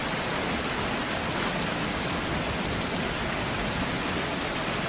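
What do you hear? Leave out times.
Steady rainfall, an even hiss of drops falling on surfaces.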